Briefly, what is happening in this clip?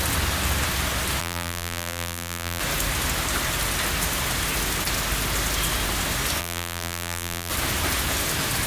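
Steady heavy rain falling.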